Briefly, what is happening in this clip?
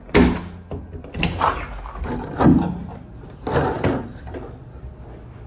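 A balcony door with blinds hung on it being unlatched and opened: a string of clicks, knocks and rattles.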